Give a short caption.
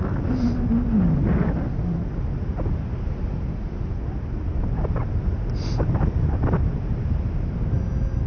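Wind rushing over the microphone during a paraglider flight: a loud, steady low rumble of airflow, with a few brief fainter sounds over it.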